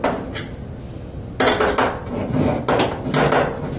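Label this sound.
nut driver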